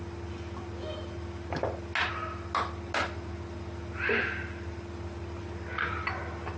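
Sharp kitchen handling clicks and knocks: four about one and a half to three seconds in, a short rustle after them, and three smaller ones near the end, over a steady low hum.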